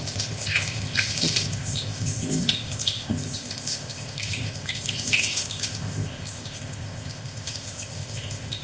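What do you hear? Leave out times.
Tap water running into a sink and splashing over a wet kitten held under the stream, faint, with small irregular splashes and a steady low hum underneath.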